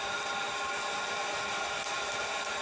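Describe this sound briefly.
Steady room hum and hiss.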